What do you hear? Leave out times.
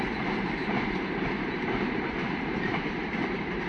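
Freight train rolling past on the rails: a steady, unbroken noise of the wagons' wheels on the track.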